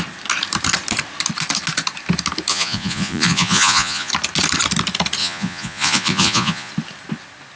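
Typing on a computer keyboard: quick, irregular keystroke clicks, thinning out near the end.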